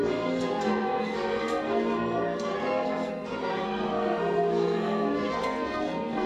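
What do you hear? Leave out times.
Church tower bells being change-rung by a band pulling on the ropes: a continuous, steady stream of overlapping bell strikes, heard from the ringing room beneath the bells.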